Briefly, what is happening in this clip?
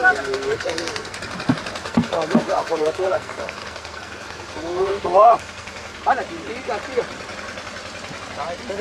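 Several people talking quietly in the background.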